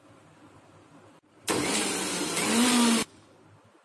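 Electric mixer grinder (mixie) motor run in one short pulse of about a second and a half, blending egg yolk, oil, lemon juice and mustard into mayonnaise. It starts and stops abruptly, its hum rising slightly in pitch just before it cuts off.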